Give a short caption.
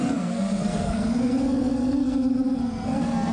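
FPV racing quadcopter's brushless motors and propellers whining, the pitch rising and falling repeatedly with the throttle as it manoeuvres, heard from its onboard camera.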